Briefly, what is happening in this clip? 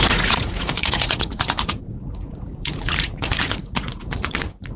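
A young blackbird splashing in a stone bird bath, fluttering its wings and dunking in the water.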